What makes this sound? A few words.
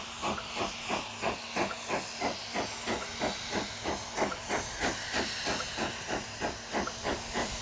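steam locomotive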